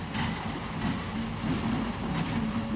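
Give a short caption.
Diesel locomotives running light, engines droning steadily as they roll past, with irregular metallic clicks of wheels over rail joints and points.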